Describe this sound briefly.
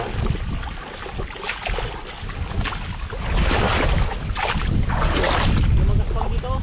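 Shallow pond water sloshing and splashing around a wader's legs and a gill net being worked by hand.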